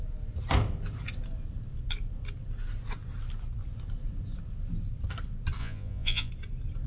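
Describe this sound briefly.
Hex keys and small metal bike parts handled on a workbench: scattered light clicks and taps.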